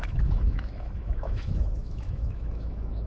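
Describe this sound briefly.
Canoe paddle dipping and pulling through river water in irregular strokes, with small splashes and water lapping against the hull, over a steady low rumble.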